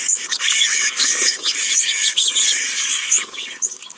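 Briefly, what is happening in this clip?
A flock of house finches and white-crowned sparrows feeding on seed on gravel: frequent short, high chirps scattered throughout, over light clicks and scratches from pecking and hopping.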